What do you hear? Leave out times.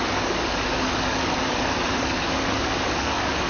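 Steady rushing of flowing river water, an even hiss that does not change.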